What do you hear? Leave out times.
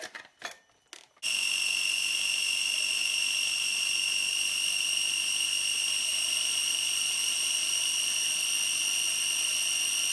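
Cuisinart 4-cup mini food processor pureeing boiled tomatoes into sauce. A few clicks come first.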